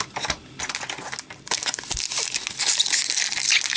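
Foil wrapper of a 2015-16 Upper Deck Series Two hockey card pack crinkling as it is handled, with scattered crackles at first and a dense, louder rustle in the second half.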